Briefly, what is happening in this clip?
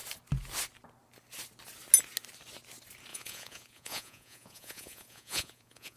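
Belt buckle being handled and fastened: irregular clusters of sharp metal clicks and clinks from the buckle, with rustling of the belt strap between them.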